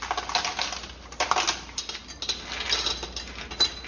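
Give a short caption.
Tiny ice cubes clattering as they are pushed out of silicone ice-cube trays and tipped into a glass jar.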